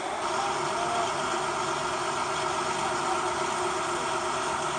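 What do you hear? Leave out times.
A steady mechanical hum like an engine or machine idling.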